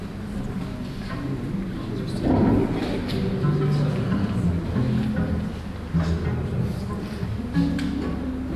Bergisch Gladbach, Deutschland - Bensberg, Technologie Park, exhibition opening
Inside a bureau or office building of the Technologie Park during an exhibition opening of local artists. The sound of the room and the audience before the opening concert - an anouncement.
soundmap nrw - social ambiences, art places and topographic field recordings